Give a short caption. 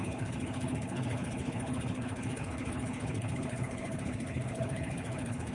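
Boat engine running steadily at an even pace.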